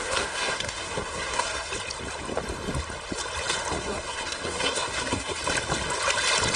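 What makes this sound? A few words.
wind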